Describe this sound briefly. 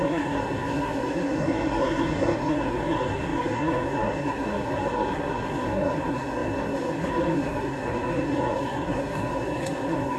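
Steady hum made of several constant tones, unchanging throughout.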